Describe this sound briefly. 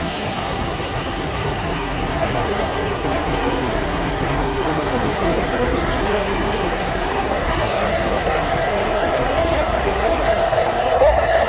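N700S Shinkansen train accelerating, its traction motor and inverter whine rising steadily in pitch, over the rumble of the train rolling on the rails.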